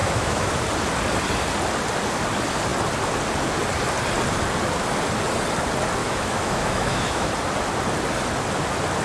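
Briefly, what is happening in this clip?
Steady rushing of a mountain stream flowing over a stony bed.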